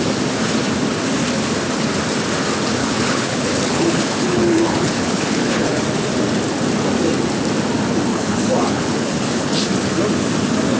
Brabanter Str., Köln, Deutschland - Storm Eunice
Storm Eunice recorded with the small Roland Wearpro Mics which have spent the last 18 months outside in front of my window. No doubt the greatest fun to be had for under 10 euros.
Nordrhein-Westfalen, Deutschland, 18 February 2022